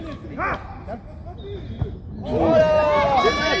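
Male footballers crying out and shouting together, loud and overlapping, starting about two and a half seconds in after a single short exclamation. The cries are a reaction to a player going down on the pitch.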